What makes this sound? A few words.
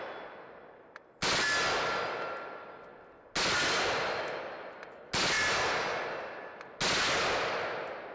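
rifle gunshot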